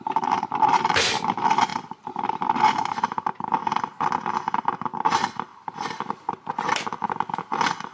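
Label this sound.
coffee maker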